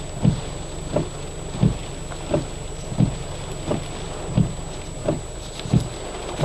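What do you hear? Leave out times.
Car windshield wipers sweeping the wet glass.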